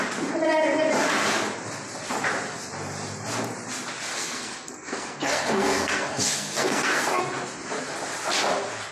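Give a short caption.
Children's voices talking and calling out over one another, mixed with frequent light clicks and knocks of plastic toy pieces and foam puzzle mats being handled.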